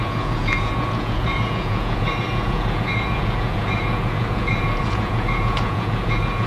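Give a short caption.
A train led by three MTA diesel switcher locomotives rolls slowly along the track, the engines running with a steady low rumble.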